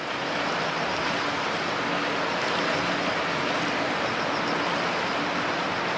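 Steady rush of wind and choppy sea water, with the faint drone of the tug-boat's engine underneath; the sound fades in at the very start.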